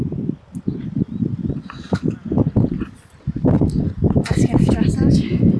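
Indistinct, muffled talking that grows louder about two-thirds of the way through.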